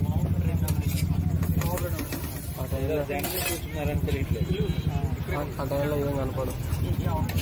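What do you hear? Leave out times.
A low engine drone runs throughout.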